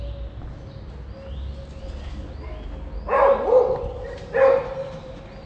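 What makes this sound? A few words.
dog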